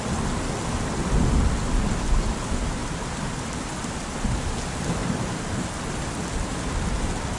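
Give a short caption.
Steady rain falling, with rolling thunder.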